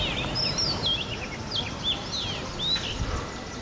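Small birds singing: a string of quick chirps and short whistled notes that slide up and down, over a faint steady outdoor hiss.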